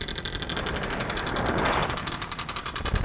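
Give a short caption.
IZh-56 motorcycle's single-cylinder two-stroke engine running as it rides along, heard from a car pacing it, with a rapid, even exhaust beat.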